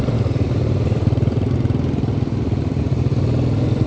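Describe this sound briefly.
Motorbike engine running steadily at low speed, a continuous low hum.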